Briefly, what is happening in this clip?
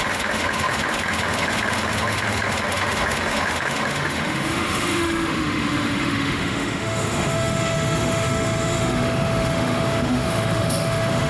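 Farm tractor diesel engines running steadily.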